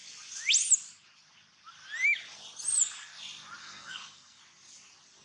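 Infant long-tailed macaque crying: short, very high-pitched squeals that sweep sharply up in pitch, the loudest about half a second in, then a few more over the next three seconds, the last ones fainter.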